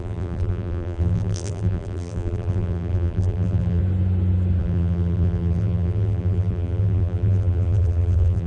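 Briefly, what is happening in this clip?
Honda B20 VTEC four-cylinder engine with Skunk2 Tuner 2 camshafts running.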